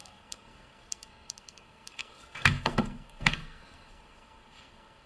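Light clicking and tapping as a wooden clothespin and small craft tools are handled on a wooden tabletop, with a few louder knocks a little past the middle.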